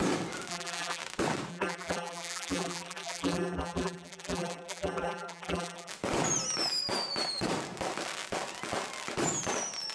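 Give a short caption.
Consumer fireworks finale going off from a fused rack: a dense, rapid barrage of bangs and crackling bursts.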